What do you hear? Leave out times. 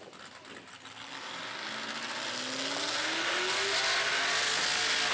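Modified Chevrolet pulling pickup's engine at full throttle, dragging a weight-transfer sled.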